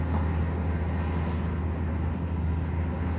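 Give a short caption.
Steady low engine drone from heavy construction machinery.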